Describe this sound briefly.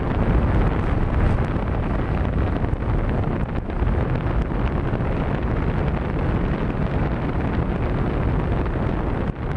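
Steady rush of air buffeting the microphone of a camera carried on a flying FPV Raptor, an electric radio-controlled foam plane, with its motor and propeller running beneath the wind noise.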